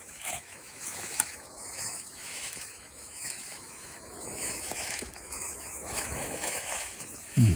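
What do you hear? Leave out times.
Footsteps crunching and rustling through dry fallen leaves and brush, one step after another.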